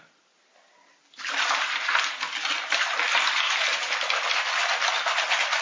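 Hands sloshing and scrubbing plastic combs and hairbrushes in a sink of soapy water: a dense, crackly splashing that starts suddenly about one and a half seconds in and keeps going, after a small click at the start.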